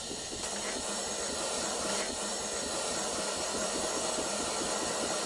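Small gas soldering torch's flame hissing steadily while it heats a solder joint on a small metal cross, with a few faint ticks.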